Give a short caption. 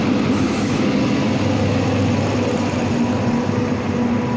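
Electric locomotive hauling a freight train of open steel BOXN wagons passing close by.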